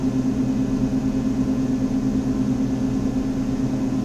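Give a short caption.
Steady low hum with a faint hiss underneath, even throughout with no other events: background hum picked up by the microphone.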